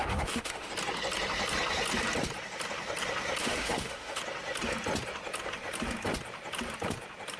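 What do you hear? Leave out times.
A 1914 Novo 3-horsepower hit-and-miss gasoline engine running unloaded: a fast, steady ticking clatter of its valve gear.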